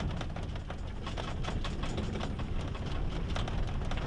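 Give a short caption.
Rans S6 light aircraft rolling across a rough dry lakebed: a fast, irregular clatter of rattles and knocks from the airframe and landing gear over a low rumble that grows slowly louder.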